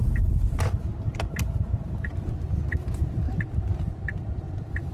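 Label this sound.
turn signal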